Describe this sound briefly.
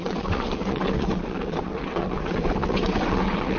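Wind buffeting the microphone over the steady rolling noise of a mountain bike on a desert dirt trail, with the odd sharp click.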